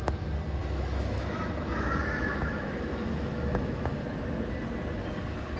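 Miniature model trains running on a layout: a steady rumble of wheels on track with a few sharp clicks, and a higher running whine that comes in about one and a half seconds in.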